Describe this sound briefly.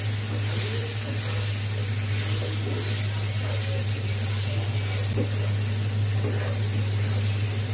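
Raw green mango slices frying in hot mustard oil in a pan, giving a steady sizzling hiss, with a low steady hum underneath.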